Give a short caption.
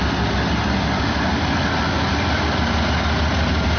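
Norfolk Southern diesel freight locomotive approaching, its engine rumble and rolling wheels growing steadily louder.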